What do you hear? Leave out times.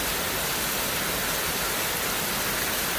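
Steady rush of a mountain stream flowing over rocks, an even hiss with no break.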